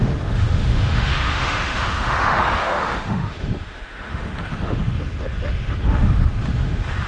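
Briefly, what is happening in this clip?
Wind buffeting the action camera's microphone at speed, a steady low rumble.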